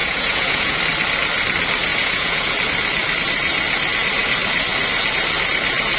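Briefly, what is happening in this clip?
A band sawmill blade cutting lengthwise through a large mahogany log, a steady whine with a constant hiss of sawing.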